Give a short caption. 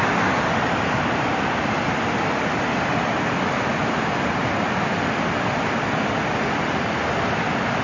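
Steady road and wind noise of a moving car, heard from inside the car.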